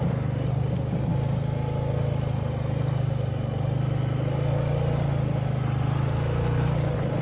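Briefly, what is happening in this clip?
2005 Honda FourTrax ATV's single-cylinder engine running as the quad is ridden along.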